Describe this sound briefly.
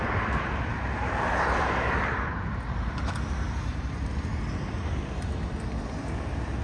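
A car driving past close by.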